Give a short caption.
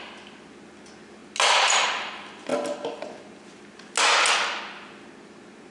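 Staple gun firing staples through fabric into a wooden armrest.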